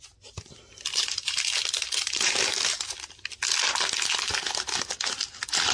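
Foil wrapper of a Panini Fortnite trading-card pack being torn open and crinkled by hand. It starts about half a second in and crackles in uneven spurts, with several loud rips.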